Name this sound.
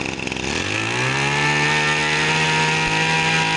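brush cutter engine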